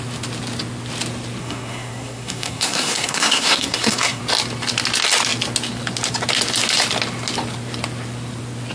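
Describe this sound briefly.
Foil booster-pack wrapper being torn open and crinkled.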